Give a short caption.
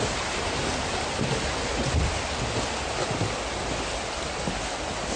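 Town street ambience heard while walking.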